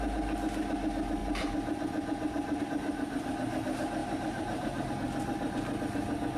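Half-horsepower piston air compressor running steadily: an even mechanical hum with a rapid, regular throb.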